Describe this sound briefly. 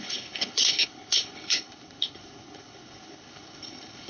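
Sharp plastic clicks and taps as a handheld Martindale FL30 lamp tester and a compact fluorescent bulb are picked up and brought together.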